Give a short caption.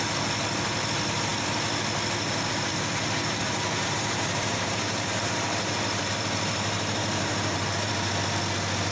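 Engine of a portable band sawmill running steadily, with the saw not cutting: a constant low hum that does not change.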